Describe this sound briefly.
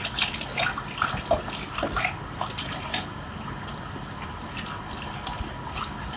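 Water trickling from a wall tap into a plastic tub of water.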